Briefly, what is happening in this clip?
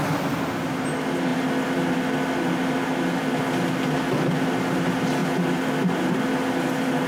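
Steady hum of factory machinery, with a few short knocks and clicks.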